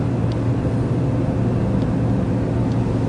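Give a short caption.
Room tone: a steady low hum with a few faint ticks.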